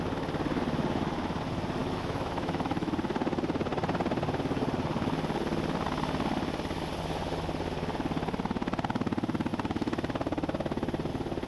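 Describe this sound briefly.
NH90 military helicopter, with its two Rolls-Royce Turbomeca RTM322 turboshaft engines, descending and hovering just above the ground to land: a loud, steady rotor and turbine noise with a thin high-pitched whine running under it.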